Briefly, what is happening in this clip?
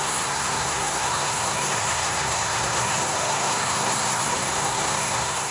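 Lego vacuum engine with four cylinders in a narrow-V (VR4) layout, running on vacuum.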